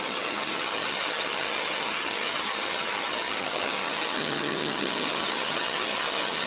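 Steady, even hiss on the aircraft's headset intercom audio in flight, the radio static that the pilot blames on his squelch.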